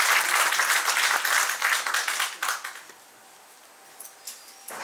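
Audience applauding, the clapping fading out about three seconds in; a brief knock near the end.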